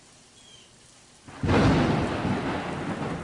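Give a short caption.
Thunderstorm in the forest: steady rain falling.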